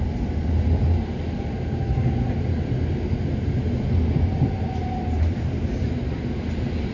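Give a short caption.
Interior running noise of a WKD EN97 electric multiple unit under way: a steady low rumble of the wheels and running gear.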